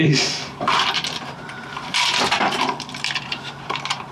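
Clinks, knocks and rattles of metal scrap being handled: the parts of a wrecked food mixer motor pulled from a pile of junk, in quick irregular bursts.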